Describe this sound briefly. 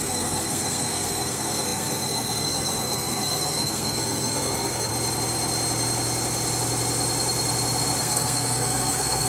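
Candy front-loading washing machine in its spin, the motor giving a steady high whine that climbs slowly in pitch as the drum speeds up, over a low running hum.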